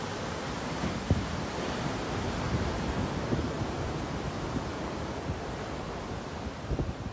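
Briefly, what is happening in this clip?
Heavy surf breaking and churning against the foot of sea cliffs, a steady rush of waves, with wind buffeting the microphone in low gusts.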